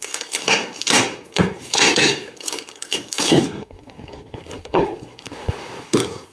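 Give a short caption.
Claw hammer knocking and prising at the nailed timber of a ceiling loft hatch frame: about eight irregular sharp knocks and scrapes of metal on wood.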